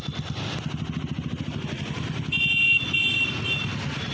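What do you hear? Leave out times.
Motorcycle engines running as a group of bikes rolls slowly along. The nearest engine gives a steady low, pulsing note.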